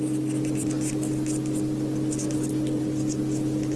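Pencil scratching on paper in faint, quick, irregular strokes as clouds are sketched, over a steady low hum.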